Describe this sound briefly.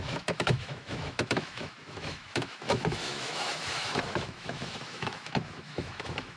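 Hard plastic centre-console trim being worked loose with a plastic pry tool: irregular sharp clicks, knocks and creaks as the panel's retaining clips are levered and shifted.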